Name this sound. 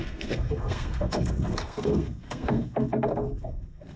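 boat knocks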